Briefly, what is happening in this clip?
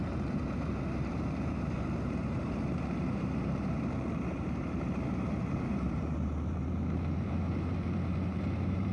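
Engine and propeller of a de Havilland Beaver floatplane heard from inside the cabin, running steadily as it descends to land on the water.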